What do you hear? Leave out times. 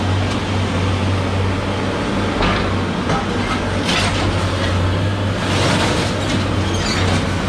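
Steady low engine rumble of heavy yard machinery, with scattered metal clanks and knocks.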